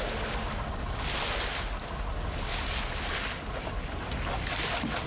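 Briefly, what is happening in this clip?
Steady drone of the fishing boat's engine, heard from inside the cabin.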